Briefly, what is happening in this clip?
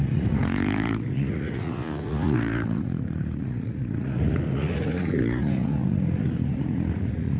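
Motocross bike engines revving as riders take a corner, the pitch rising and falling over and over as they back off and open the throttle. At times more than one bike is heard at once.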